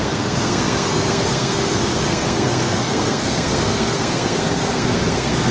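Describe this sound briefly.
Large axial fans of a corn dryer tower running, a steady rushing whir with a faint low hum.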